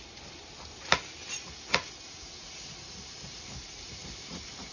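A chef's knife cutting a pineapple on a cutting board, with two sharp knocks a little under a second apart as the blade meets the board, then quieter scraping of the blade through the rind. A faint steady hiss runs underneath.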